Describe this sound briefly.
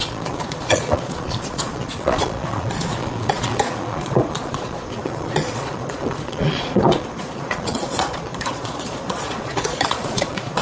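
Spoons clinking and scraping on plates as people eat.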